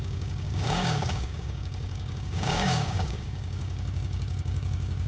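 Honda CB650R's inline-four engine idling, blipped twice: the revs rise and fall quickly about a second in and again a little over two and a half seconds in.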